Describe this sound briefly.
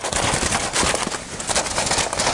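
Handling noise from a wooden, wire-mesh bird trap being opened and a dove being taken out by hand: irregular rustling, clicks and knocks.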